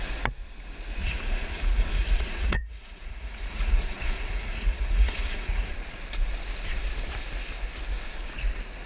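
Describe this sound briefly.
Whitewater rapids rushing around an inflatable raft, with paddles splashing through the water and wind buffeting the microphone.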